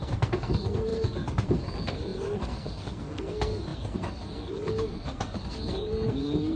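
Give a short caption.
Domestic pigeons cooing over and over, several coos overlapping.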